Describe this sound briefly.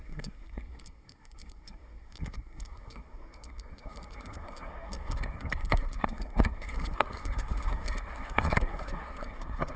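Mountain bike ridden fast down a dirt and rock singletrack: tyres rolling and scraping over dirt, the bike rattling, with frequent sharp knocks as it goes over rocks. Under it runs a steady low rumble of wind on the bike-mounted camera's microphone.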